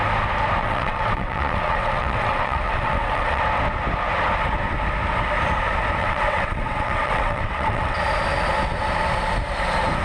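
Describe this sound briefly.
Steady rumbling wind and road noise on a camera mounted on a road bike riding in a pack of racing cyclists.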